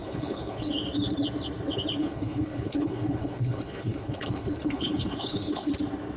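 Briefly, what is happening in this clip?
Small birds chirping outdoors in quick runs of repeated high notes, over a steady low rumble.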